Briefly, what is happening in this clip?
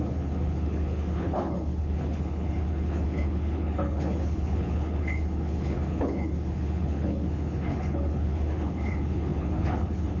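Heavy anchor chain coming down into the chain locker as the anchor is heaved up.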